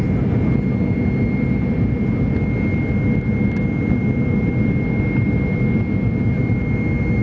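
Cabin noise of a jet airliner climbing after takeoff: a steady run of engine and airflow noise, with a thin high whine held over it.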